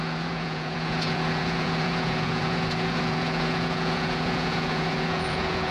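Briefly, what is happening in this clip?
Engine and road noise heard from inside a moving vehicle on a highway: a steady low engine hum under a wash of tyre and wind noise.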